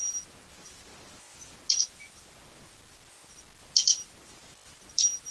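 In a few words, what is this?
clicks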